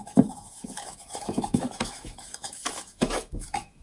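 Light handling sounds: a scatter of soft taps, clicks and rustles from hands moving small objects at a table.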